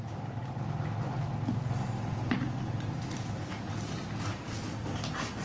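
A steady low hum, like a motor running, under faint crinkles and taps as plastic wrappers are packed down into a plastic bottle with a bamboo stick to make an ecobrick.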